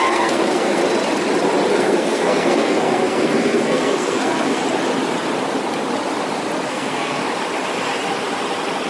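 Steady rush of road traffic on a city street, a little louder in the first half and easing off slightly toward the end.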